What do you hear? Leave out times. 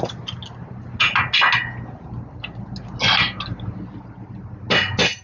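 Metal tools clinking and knocking.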